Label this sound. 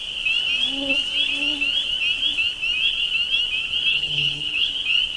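frog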